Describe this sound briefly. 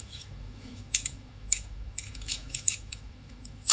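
Scattered sharp clicks and light taps of a plastic Mercedes-Benz key fob housing being handled and fitted together.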